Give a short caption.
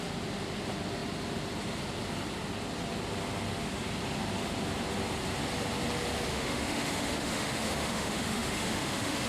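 Steady rush of river water and wind with a low engine hum from passing vessels.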